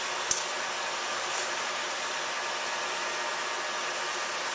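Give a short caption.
Steady whir of machine-shop machinery.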